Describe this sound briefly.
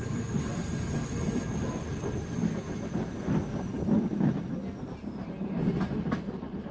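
Steam-hauled train's carriages running on the rails: a steady rumble with sharp clicks of the wheels over rail joints.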